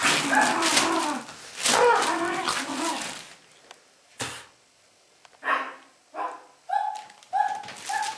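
Dog growling and snarling for a few seconds, then a single knock and a run of about five short, high whimpering yelps.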